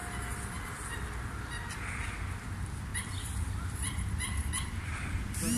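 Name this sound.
dog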